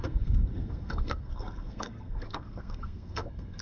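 Irregular knocks and taps of handling on a small wooden fishing boat, with a louder low thump about half a second in, over a steady low rumble of wind and water.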